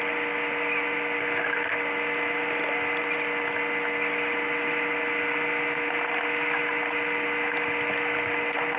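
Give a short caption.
A steady mechanical hum made of several held tones, with scattered light knocks and clicks.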